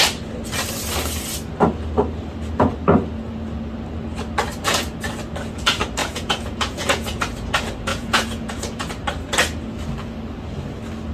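Deck of tarot cards being shuffled by hand: a brief rustling sweep about half a second in, a few sharp taps, then a quick run of soft card taps and flicks from about four and a half to nine and a half seconds in.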